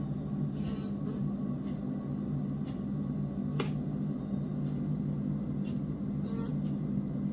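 A steady low hum, with a few light rustles and ticks as a mesh pop-up enclosure holding honeybees is handled.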